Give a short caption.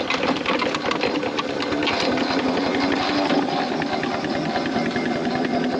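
4-inch scale Foster steam traction engine driving past under steam: a rapid, rhythmic run of exhaust chuffs and mechanical clatter that grows louder as it comes by.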